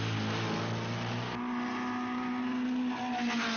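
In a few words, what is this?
car engine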